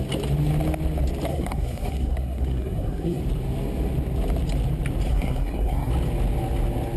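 1982 Mazda RX-7's twin-rotor 12A rotary engine heard from inside the cabin under hard driving, its note rising and falling with the throttle.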